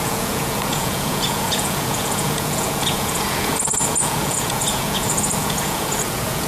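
Small birds chirping: scattered high, thin chips, with a quick cluster of them about four seconds in.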